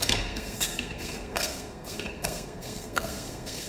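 Steel spatula scraping and stirring vermicelli as it roasts in ghee in a kadhai: a series of scraping strokes a little under a second apart.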